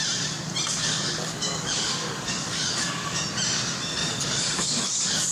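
Forest ambience: short, high-pitched chirping calls repeating every half-second or so, over a high hiss that grows louder in the last couple of seconds.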